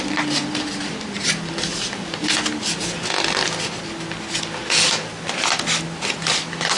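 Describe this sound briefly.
Sheet of letter-size paper being folded and creased by hand along a plastic ruler: irregular rustling, crinkling and short scraping sounds as the fold is pressed and reversed.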